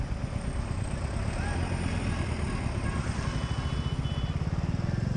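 Royal Enfield single-cylinder motorcycle engine running at road speed under the rider, with its steady low thumping exhaust beat, getting a little louder near the end. A short high beep sounds briefly in the middle.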